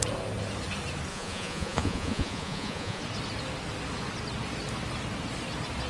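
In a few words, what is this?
ambient noise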